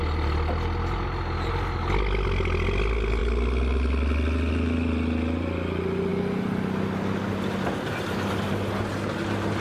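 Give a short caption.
Case 2294 tractor's diesel engine running under load as it pulls a Hesston 4900 big square baler, with the baler's machinery running.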